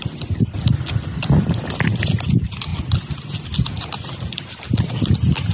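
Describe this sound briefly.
Thin, dry bamboo strips being split and handled by hand: scattered sharp cracks and crackles of the fibres, irregular rather than rhythmic.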